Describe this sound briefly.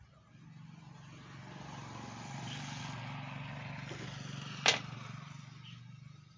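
A passing motor vehicle.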